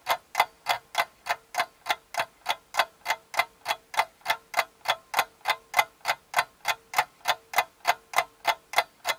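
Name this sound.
clock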